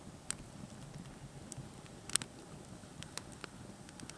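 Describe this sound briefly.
Small wood campfire crackling, with sharp, irregularly spaced pops over a faint hiss.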